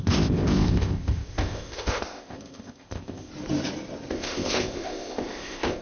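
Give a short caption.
DEC BA23 chassis's sheet-metal case sliding along steel rack rails.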